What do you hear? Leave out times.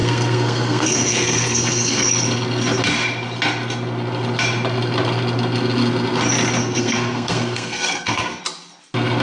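Drill press motor running with a steady hum while the bit bores through steel square tubing.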